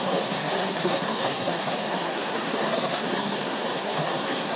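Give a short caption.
Fast water rushing through a narrow rocky stream channel, a steady hiss of rapids.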